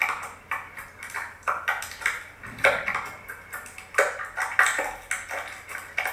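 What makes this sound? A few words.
slime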